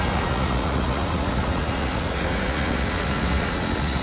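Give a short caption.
Motorcycle engine running under way, its note rising and falling.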